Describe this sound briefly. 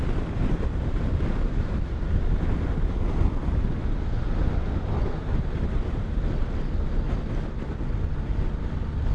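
Steady wind rush on the microphone over a low, even drone of road and engine noise from a vehicle on the move.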